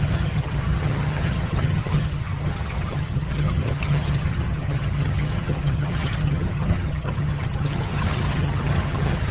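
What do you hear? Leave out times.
Wind buffeting the microphone in a heavy, fluttering rumble, over water washing and splashing against a kayak hull as it is paddled out through choppy shallows.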